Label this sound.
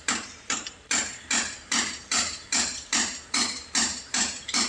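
knocking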